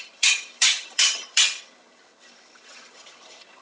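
Five sharp, loud hits in quick succession, about half a second apart, each dying away quickly, made in time with a kitchen knife raised and brought down in stabbing strokes.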